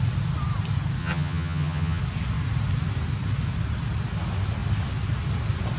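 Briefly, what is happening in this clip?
Insects trilling steadily in one high-pitched tone, over a continuous low rumble.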